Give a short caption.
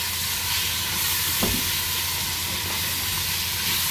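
Diced boneless chicken frying in oil in a pot, with a steady sizzle. A slotted spatula stirring the pieces knocks and scrapes against the pot now and then.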